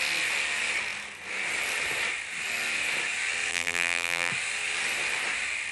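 A steady machine noise with two brief dips, which stops near the end.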